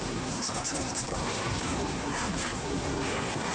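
Felt-tip pen writing on paper: faint, short scratchy strokes in quick, irregular succession as letters are drawn.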